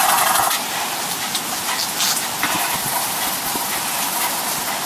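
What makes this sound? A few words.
pencil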